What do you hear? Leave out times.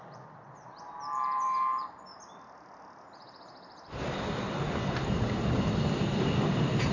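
A narrow-gauge steam train running at a distance.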